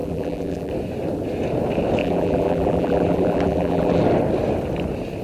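Wind rushing over the microphone and mountain-bike tyres rolling over a dirt singletrack, swelling in the middle as the bike picks up speed, with a few sharp clicks from the bike, one right at the start.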